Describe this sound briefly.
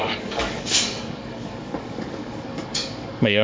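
Light knocks and rattles from a cockatoo clambering on the wooden perches of its wire cage.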